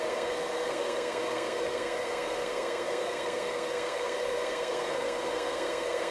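Search-and-rescue helicopter in flight, heard on the crew's radio and intercom audio: a steady, loud hiss of engine and rotor noise with a constant whine that does not change.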